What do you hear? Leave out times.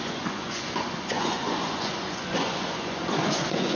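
Tennis rally on an indoor court: balls struck by rackets and bouncing on the court, each knock echoing in the hall.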